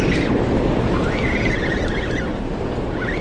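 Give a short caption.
Steady rush of fast, heavy water below a dam with all its spill gates open, with wind buffeting the microphone.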